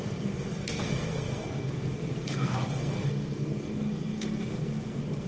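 Metal ladle stirring thick, simmering coconut-milk pudding with rice balls in a wide metal pan. The ladle clicks sharply against the pan three times, over a steady low hum.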